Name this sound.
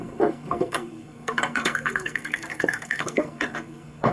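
pouring liquid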